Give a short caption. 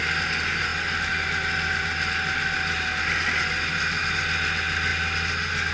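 Bobcat skid-steer loader's diesel engine running steadily while pushing snow, heard from inside the cab.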